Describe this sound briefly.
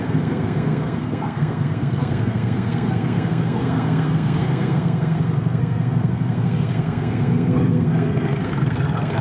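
Street ambience: car traffic running along the road, with indistinct talking that never forms clear words.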